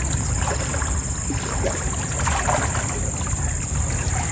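Water sloshing and splashing lightly as men wade waist-deep through a muddy canal hauling a fishing net, over a steady high-pitched hiss.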